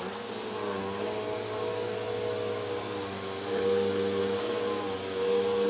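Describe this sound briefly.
Helix Turbo upright vacuum cleaner running on carpet with a steady motor whine.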